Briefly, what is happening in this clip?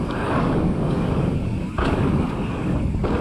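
Wind buffeting the microphone on a mountain bike descending a dry dirt singletrack, over the rumble of knobbly tyres on the dirt.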